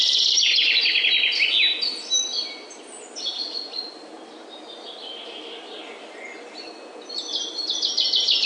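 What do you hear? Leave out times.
Birds chirping.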